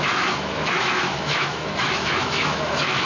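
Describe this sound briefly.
Tractor-mounted Jansen BX-62RS wood chipper running steadily off the tractor.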